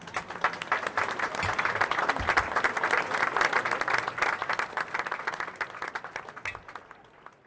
Poschiavo, Schweiz - Blechmusik von Poschiavo
Blechmusik in Poschiavo / Puschlav in der italienischen Schweiz zum Nationalfeiertag